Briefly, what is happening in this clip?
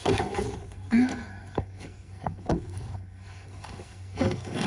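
A string of knocks and thumps with some scraping in between, over a faint low steady hum.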